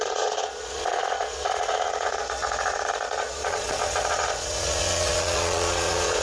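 Battery-powered vibrating concrete screed (Tornado E-Batt) running on its 24 V external electric vibrator motor. For about five seconds it makes a fast, uneven rattle, then settles into a steady hum.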